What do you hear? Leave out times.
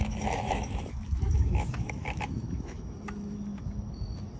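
Outdoor walking sounds: footsteps and small dogs' paws on asphalt with scattered clicks and rumbling handling noise on a phone microphone.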